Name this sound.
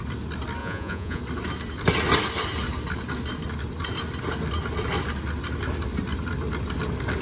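construction site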